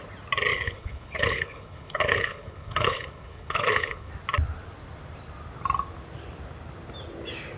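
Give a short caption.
Fallow buck croaking in the rut: a run of about seven rhythmic croaks in quick succession.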